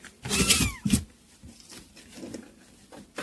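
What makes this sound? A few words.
kitten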